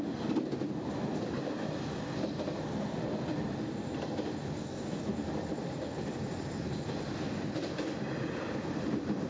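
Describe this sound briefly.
A Nishitetsu 5000 series electric train running along the line, heard from inside the car. There is a steady rumble of wheels on rail.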